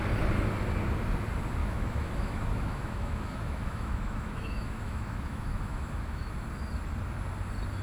五結鄉二結村, Yilan County - Traffic Sound
In front of the Rail, Birds, Traffic Sound, Trains traveling through
Sony PCM D50+ Soundman OKM II
25 July 2014, 18:36